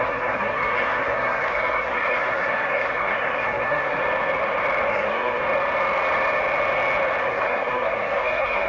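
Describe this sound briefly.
Boeing E-8C's four TF33 turbofan engines running at taxi power.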